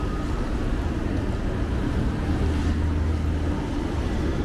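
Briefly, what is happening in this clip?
City street ambience on wet pavement.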